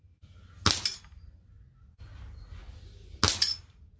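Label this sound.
air rifle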